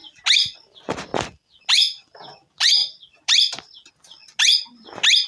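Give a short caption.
Small pet parrot calling over and over.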